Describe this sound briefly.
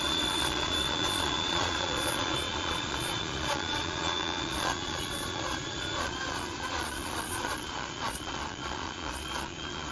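Electric mixer grinder blending guava pulp with sugar and ice.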